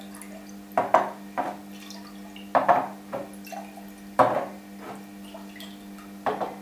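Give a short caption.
Small glass jars of seed-soaking solution being picked up, swirled and set back down on the table one after another.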